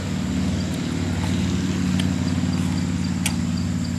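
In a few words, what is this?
vehicle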